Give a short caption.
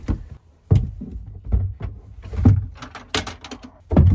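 Lithium iron phosphate batteries in plastic cases being set down on a plywood tray and shuffled into place.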